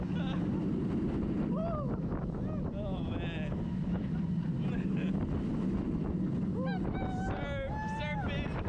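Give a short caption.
Heavy wind rushing over the camera microphone on a moving roller coaster, with the steady rumble of the train running on the track.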